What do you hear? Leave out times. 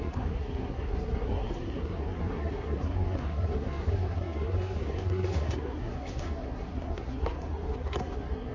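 Mercedes-Benz O405NH Midi bus with a Voith automatic gearbox under way.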